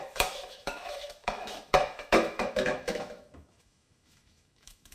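Kitchenware being handled: a run of light knocks and clatters, including a glass bowl being carried and things touched on the counter. It stops about three and a half seconds in, leaving only faint ticks.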